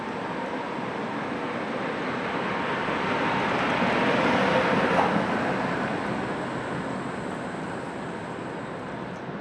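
Tatra T2 tram pulling away and passing close, the noise of its wheels on the street rails and its running gear swelling to a peak about halfway through, then fading, with a brief click just after the peak. A modern articulated low-floor tram rolls in behind it.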